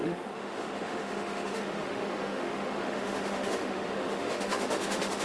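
Paintbrush scrubbing paint onto canvas: three short bursts of quick, scratchy strokes over a steady low hum.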